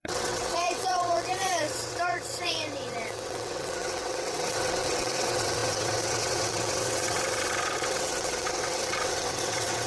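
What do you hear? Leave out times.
Benchtop sander with a vertical sanding belt running steadily with a hum, while a pine swim-bait blank is sanded against the belt, giving a few brief rasping spells.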